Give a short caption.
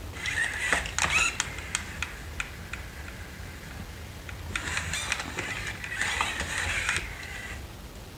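Sony aibo ERS-1000 robot dog making two faint bursts of high-pitched sound with clicks as it moves.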